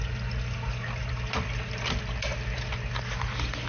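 Water trickling and dripping in an aquarium sump, faint and steady over a low hum, with a few sharp ticks, the loudest about two and a half seconds in.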